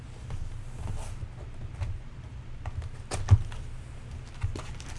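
Hands opening and handling a cardboard box of Bowman baseball card packs: scattered knocks, taps and rustles, with one louder thump about three and a half seconds in, over a low steady hum.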